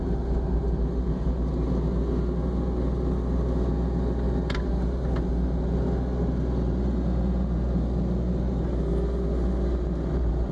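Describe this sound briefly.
Mini excavator's diesel engine running steadily under load, heard from the operator's seat, with a hydraulic tone that swells and fades as the machine swings and works the loader bucket.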